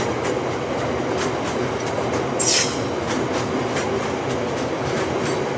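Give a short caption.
Narrow-gauge grain hopper wagons rolling past, wheels clicking over the rail joints over a steady hum.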